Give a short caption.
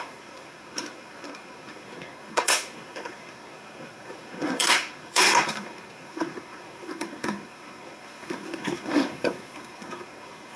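Hands and small tools working on the plastic case of a Samsung NP305E7A laptop: scattered clicks, taps and small knocks of plastic and metal, with a few louder knocks as the laptop is shifted and pried at.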